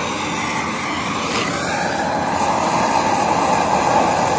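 A handheld torch flame running steadily against the surface of an old barn board, scorching the wood; the steady hiss grows a little louder about two seconds in.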